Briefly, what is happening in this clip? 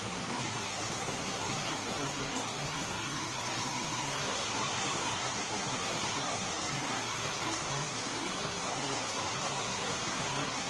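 Steady rain falling, an even constant hiss, with a faint low steady hum underneath.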